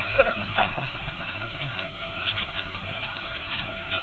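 Brief faint talking from people close by in the first second, then only low background noise with small scattered ticks.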